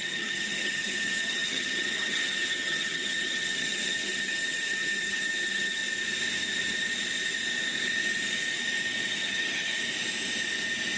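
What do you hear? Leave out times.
F-16's single turbofan engine running at idle on the ground: a loud, steady high-pitched whine over a jet rush.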